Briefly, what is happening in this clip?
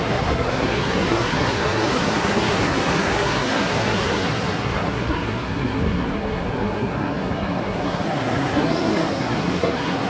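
Steady rushing of a swollen, fast-flowing river running high over and past a slab crossing.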